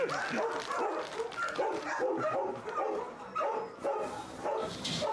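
Many shelter dogs barking at once, their barks overlapping without a break.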